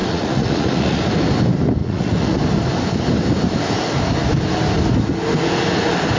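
Steady rumble of jet airliner engines, with wind buffeting the microphone.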